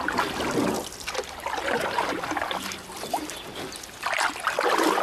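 Water sloshing and gurgling, irregular and uneven, with one louder surge about four and a half seconds in.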